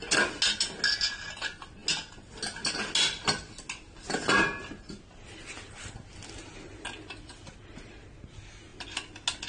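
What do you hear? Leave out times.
Galvanized steel fence pipes, clamps and tension bars being handled and fitted together: scattered metal clinks and knocks at irregular intervals, some ringing briefly.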